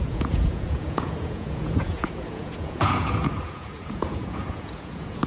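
Tennis practice with a ball machine: tennis balls popping sharply off a racket and the court, about one a second, with two longer noisy bursts about three seconds apart, over a steady low rumble.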